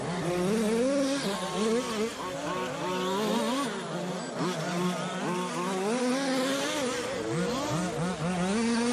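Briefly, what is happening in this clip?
Several radio-controlled short course trucks racing together, their motors whining up and down in pitch as they accelerate and brake around the track, the whines overlapping.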